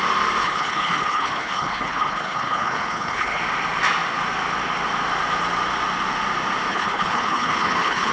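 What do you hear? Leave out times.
A racing kart's engine running continuously as it laps, its pitch rising and falling a little with throttle.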